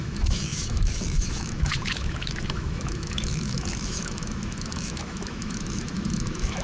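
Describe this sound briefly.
Water and handling sounds in a kayak on the water.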